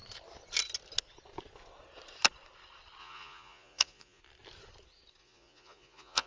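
Casting and handling a baitcasting rod and reel: rustling in the first second, then three sharp clicks spread over the following seconds.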